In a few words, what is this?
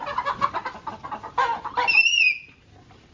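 chicken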